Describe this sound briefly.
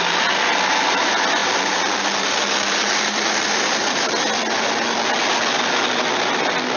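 Diesel multiple unit, a Class 150 coupled to a Class 156, running past close by.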